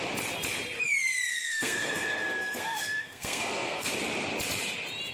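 Diwali fireworks going off: repeated sharp bangs and crackling over a steady hiss. A whistling firework sounds from about half a second in and holds for about two seconds, its pitch falling slightly.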